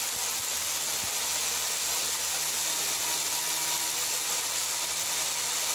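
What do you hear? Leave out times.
Einhell Herocco brushless cordless rotary hammer hammer-drilling into a concrete wall.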